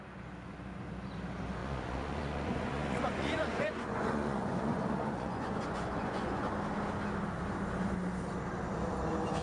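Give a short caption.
Heavy diesel semi-trailer trucks driving past close by: a steady low engine drone under loud tyre and road noise.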